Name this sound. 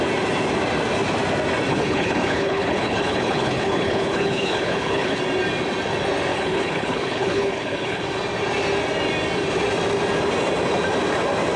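freight train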